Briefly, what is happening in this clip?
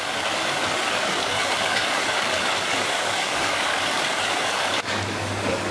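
Water spouts jetting in arcs and splashing into a swimming pool.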